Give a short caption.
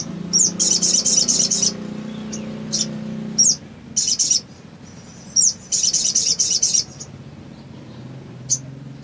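Male olive-backed sunbird singing.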